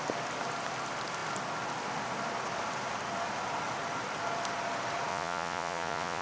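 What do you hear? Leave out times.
Steady hiss of rain falling on the river.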